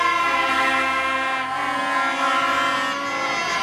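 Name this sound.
stadium horn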